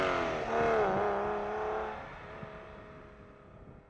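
Porsche 996 Carrera's water-cooled flat-six engine pulling away. Its pitch dips and rises about a second in, then the note grows steadily fainter as the car drives off.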